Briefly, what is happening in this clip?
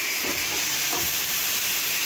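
Graule AS450 facade circular saw running with a steady motor and blade whine, broken by a few short clicks and knocks.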